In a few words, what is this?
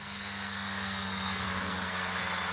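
airplane engine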